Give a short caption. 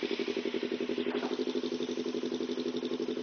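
Yamaha R25's 250 cc parallel-twin engine running through an aftermarket full-system chrome exhaust: it idles steadily for about half the time.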